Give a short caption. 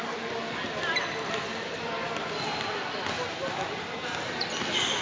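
Busy gym ambience: many voices talking and calling in a large echoing hall, with basketballs bouncing on a hardwood court.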